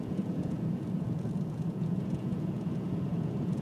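Steady engine and road noise heard inside the cabin of a car being driven along a street.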